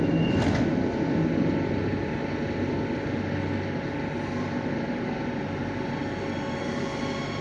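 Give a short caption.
Madrid Metro first-series 8000-class electric train departing.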